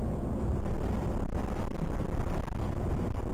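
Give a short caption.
Steady engine and road noise from inside a moving city bus, with a low engine hum underneath.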